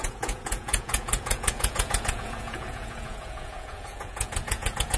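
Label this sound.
tractor engine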